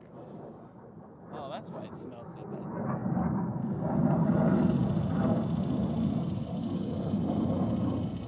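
Swardman Electra electric reel mower running, its powered reel cutting grass, growing louder from about two and a half seconds in as it comes closer.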